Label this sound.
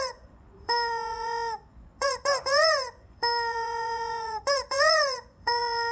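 squeaky toy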